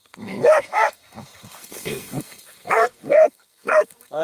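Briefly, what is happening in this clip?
Hunting dogs barking in short, separate barks, about seven.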